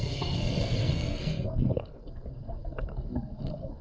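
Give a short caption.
Scuba diver breathing through a regulator underwater. Each breath has a short high hiss and a long bubbling rush of exhaled bubbles, about four breaths in all.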